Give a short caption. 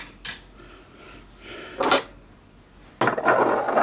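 Small glass shot glasses knocking and clinking as they are set down on a hard counter: several sharp knocks.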